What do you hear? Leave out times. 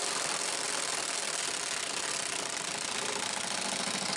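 Impact wrench running in three long bursts, tightening the bolts of a lift kit's suspension spacer blocks.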